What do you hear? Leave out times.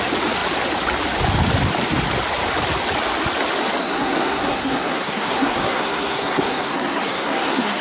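Shallow creek water rushing and splashing over rocks in a riffle, a steady even rush. A few dull low bumps stand out briefly.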